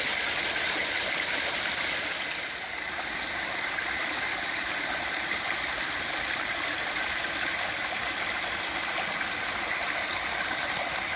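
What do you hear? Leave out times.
Small river running steadily, trickling and splashing through a beaver dam of piled sticks.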